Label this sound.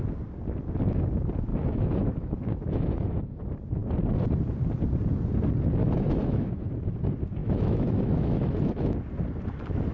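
wind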